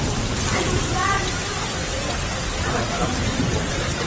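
Heavy rain and hail pouring down steadily in a dense, even hiss, with faint voices underneath.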